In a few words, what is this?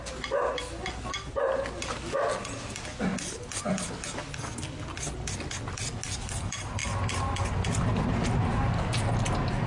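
dog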